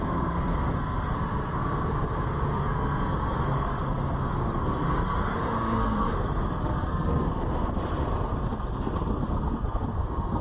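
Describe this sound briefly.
Snowmobile engine running under way, its pitch rising and falling a few times as the throttle is opened and eased off, over a steady rushing noise.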